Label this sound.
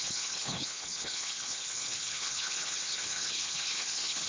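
plasma cutter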